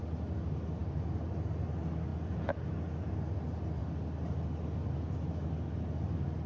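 Tractor engine running steadily with a Massey Ferguson 1842S small square baler working behind it, picking up and baling straw. A single sharp click about two and a half seconds in.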